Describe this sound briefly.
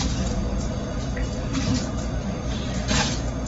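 Gloved hands placing raw ground-meat meatballs into a stainless steel pan: a few brief soft rustles and squishes over a steady low hum.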